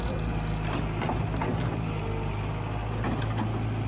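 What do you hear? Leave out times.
Caterpillar E120B excavator's diesel engine running steadily while the arm and bucket work the soil, with irregular sharp metal clanks and knocks from the bucket and linkage.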